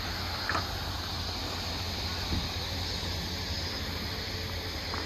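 Steady high-pitched chorus of insects over a low outdoor hiss, with a few faint clicks about half a second in and again near the end.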